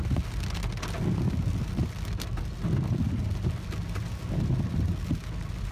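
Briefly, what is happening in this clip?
Heavy rain on a moving car, heard from inside the cabin of a Peugeot 408, with a steady rumble of tyres on the wet road and the engine underneath.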